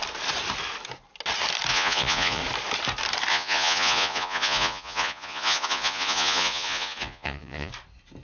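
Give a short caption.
A cardboard box's tape slit with a knife and its flaps pulled open.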